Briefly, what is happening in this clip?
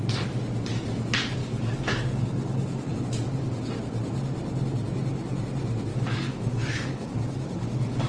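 Red coloured pencil shading on paper: a soft, steady scratching of short strokes.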